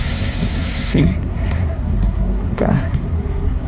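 Computer mouse clicking several times, single sharp clicks spread a second or so apart, while a spline vertex is dragged in 3ds Max. A short hiss fills the first second.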